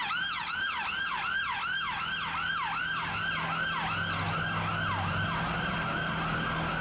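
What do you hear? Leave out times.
Ambulance siren on an emergency run. It starts as a slow wail that rises and falls.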